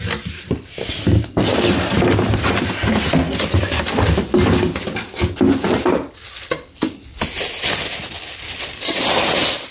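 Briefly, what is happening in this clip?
Plastic wrap crinkling and cardboard packaging rustling while stainless steel pots and lids are lifted out of their box, with scattered knocks and clinks of metal.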